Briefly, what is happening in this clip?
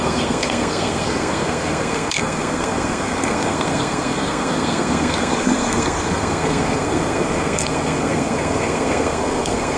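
Outdoor river ambience: birds chirping in the background over a steady hiss, with a handful of sharp clicks.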